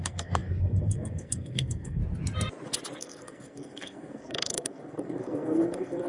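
A small metal spatula scraping and dabbing wet clay onto a wire-wrapped steel blade, with irregular light clicks as it catches on the wire. A brief louder scrape comes about four and a half seconds in. This is the clay coat being laid on the blade before it is quenched for hardening.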